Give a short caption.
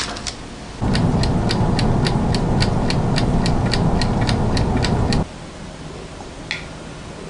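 A few light clicks of a wooden spoon working pastry dough.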